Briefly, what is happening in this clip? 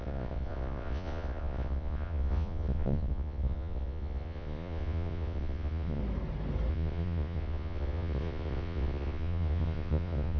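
Off-road vehicle driving through loose sand: a heavy, low engine rumble.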